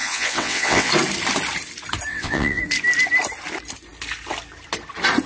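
Oil palm fruit bunches being pitched up into a dump truck's bed: irregular thuds and knocks. A bird's warbling call runs for about a second and a half in the middle.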